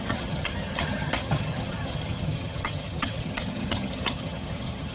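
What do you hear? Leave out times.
Cleaver chopping into the husk of a green coconut.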